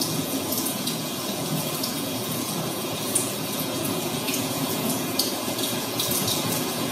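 Rain falling, with scattered close drops ticking sharply over a steady hiss and a low, even rumble.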